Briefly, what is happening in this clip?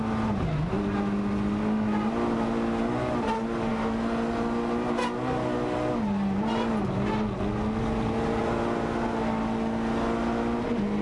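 Volkswagen Golf 16S rally car's engine, heard from inside the cabin, driven hard.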